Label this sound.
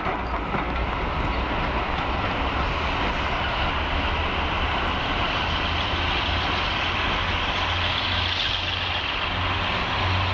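train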